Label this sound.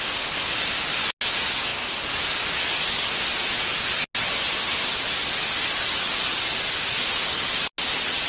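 washing machine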